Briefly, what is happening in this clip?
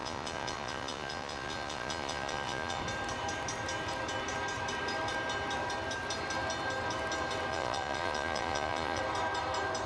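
Approaching freight train's diesel locomotive air horn sounding long, almost unbroken chord blasts.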